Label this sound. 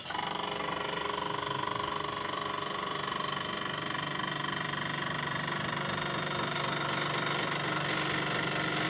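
hydraulic press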